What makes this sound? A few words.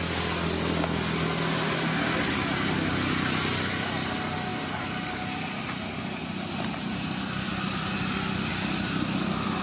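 engine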